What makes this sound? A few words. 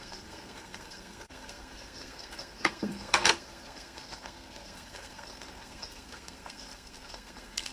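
bird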